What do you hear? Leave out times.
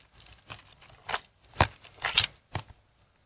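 Soaked, mushy bar soap being squeezed and crumbled by hand in a tub of soapy water, in irregular bouts of crackly squishing with short pauses between squeezes.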